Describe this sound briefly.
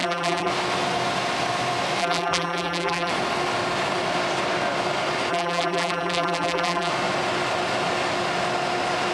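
Steady hum of industrial machinery on a machine shop floor, with a constant mid-pitched whine over an even noise.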